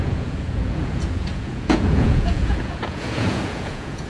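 Wind and rushing sea water around an offshore racing yacht under way, heard at its open companionway hatch, with wind buffeting the microphone. A sharp knock about two seconds in is the loudest moment.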